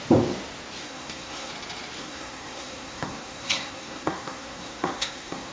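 Puppies' paws and claws knocking and clicking against a baby gate and wooden floor: one louder thump about half a second in, then a scatter of short sharp knocks in the second half.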